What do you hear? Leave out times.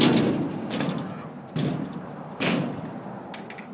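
A kick scooter rolling over skatepark pavement with a rumble.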